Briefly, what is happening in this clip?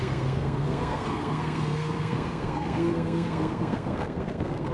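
2002 Acura RSX Type-S with its 2.0-litre K20 four-cylinder engine running an autocross course: the engine revs climb and drop again and again as the car accelerates and lifts between the cones.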